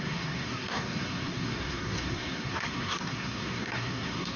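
A few sharp metallic clicks over a steady low hum as a steel cooking pot is handled. The loudest click comes about a second in, and lighter ones follow as a gas stove's knob is turned up to a high flame near the end.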